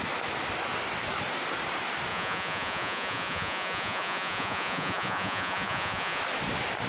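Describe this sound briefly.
Steady wind noise outdoors, with faint irregular footsteps on a gravel forest road.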